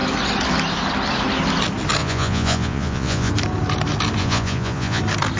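A newspaper sheet being rubbed and scraped along a fold, then torn apart in a run of small crackling rips from about two seconds in.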